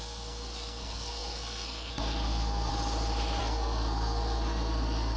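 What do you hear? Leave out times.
Diesel engine driving an old Heuss short T-bar ski lift, running steadily at constant speed with a low drone and a steady whine.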